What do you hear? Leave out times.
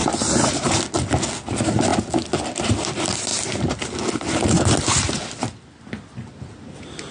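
Packing tape being peeled and torn off a cardboard box, with the cardboard flaps scraping and rustling under the hand.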